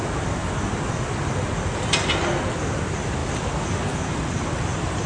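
Steady low rumble of city traffic noise, with a brief sharp clink about one and a half seconds in.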